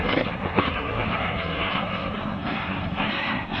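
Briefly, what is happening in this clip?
Roar of a 6-inch Q8600 rocket motor still burning after it failed catastrophically at launch: a steady rushing noise whose tone sweeps slowly down and back up.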